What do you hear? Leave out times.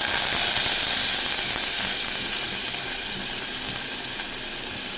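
Chopped onions sizzling in hot oil in a pressure cooker, with a spoon stirring them and clicking against the pot a few times.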